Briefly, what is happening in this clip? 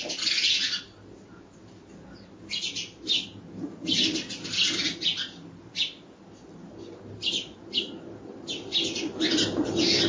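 Sparrows chirping and chattering: many short, repeated chirps in quick, irregular strings, in the chatter typical of house sparrows.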